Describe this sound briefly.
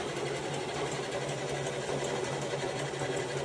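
Atta chakki (flour mill) running: a loud, steady mechanical drone with a constant low hum.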